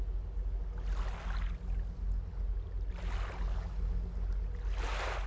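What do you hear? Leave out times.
Boat wake churning and splashing.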